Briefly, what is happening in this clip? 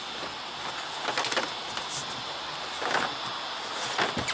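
Irregular knocks, thumps and scuffs of a person crawling across a bus roof on hands and knees, with an orbital sander and its extension cord being shifted about.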